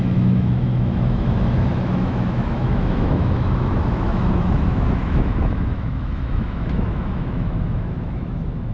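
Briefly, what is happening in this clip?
City street traffic: a steady rumble of cars passing.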